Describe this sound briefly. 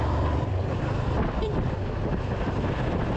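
Honda CB500X parallel-twin motorcycle engine running steadily while riding, mixed with wind noise.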